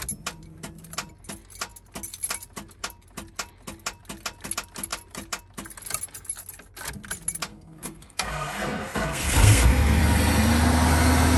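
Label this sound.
car engine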